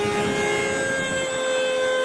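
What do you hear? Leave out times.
Electric hand planer, mounted upside down as a small jointer, running with a steady high whine as wood is pushed across its cutter head.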